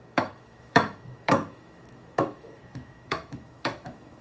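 Knife tip stabbed down through a pasta bake, tapping the bottom of a glass baking dish about nine times at an uneven pace of roughly two a second. The holes let the sauce seep into the pasta.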